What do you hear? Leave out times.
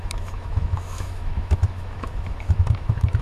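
Computer keyboard typing in irregular runs of clicks, over a steady low hum.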